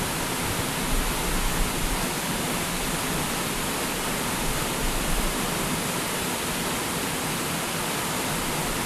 台灣宜蘭縣南澳鄉東岳村 - 新寮瀑布 xin liao waterfall